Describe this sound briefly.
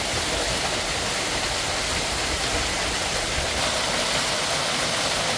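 Small waterfall pouring onto rocks and shallow water: a steady rush of splashing water.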